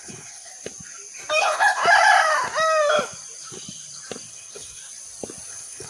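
A rooster crowing once, a drawn-out crow of nearly two seconds starting about a second in and ending on a falling note. Footsteps on a dirt path tap faintly underneath.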